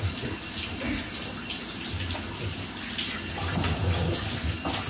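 Bathtub tap running steadily into the tub, with a couple of faint knocks about four seconds in.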